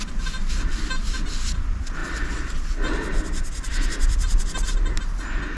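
Gloved fingers rubbing soil off a freshly dug metal ring: scratchy rubbing in a series of strokes, with small clicks.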